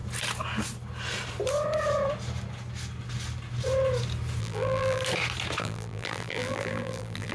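A cat meowing four times, short rising-and-falling mews, with a few light taps and clicks and one sharper click a little past five seconds in.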